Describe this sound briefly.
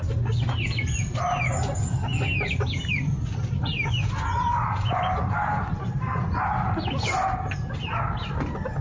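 Native chickens, Darag among them, clucking and calling many short times while they feed, over a steady low hum.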